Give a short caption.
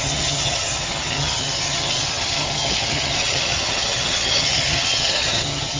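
Electric sheep shears running steadily as they cut through a Shetland sheep's fleece.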